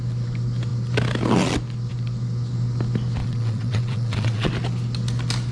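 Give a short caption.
Packing tape on a cardboard shipping box being slit with a knife and the flaps pulled open, with repeated short scraping, zipping and rustling noises. A steady low hum runs underneath.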